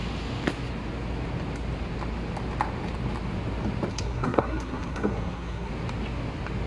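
Scattered light clicks and taps of a plastic lamp holder being handled and turned on its junction box: a sharp click about half a second in, another about two and a half seconds in, and a small cluster near the middle, over a steady low hum.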